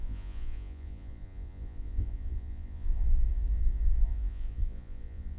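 Low rumble of a car pulling slowly away from a standstill, heard from inside the cabin, swelling louder for about a second midway.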